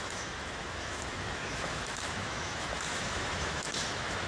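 Footsteps on dry leaf litter and twigs: irregular crackles and snaps, the loudest about four seconds in, over a steady outdoor hiss.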